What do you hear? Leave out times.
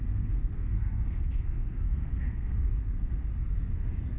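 Steady low rumble on the deck of the ferry MV Armorique as it sails out of port. The level stays even throughout, with only faint scattered higher sounds over it.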